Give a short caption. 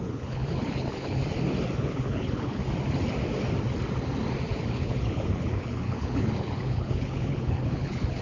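A jet ski's engine running with a steady low drone as it heads toward the shore, over small waves washing onto a pebble bank.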